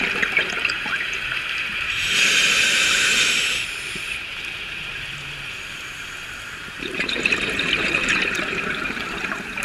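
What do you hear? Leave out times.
Scuba regulator breathing heard underwater.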